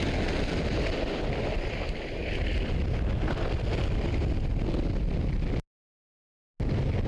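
Loud, steady wind rush on the microphone of a camera moving fast downhill, cutting out completely for about a second near the end.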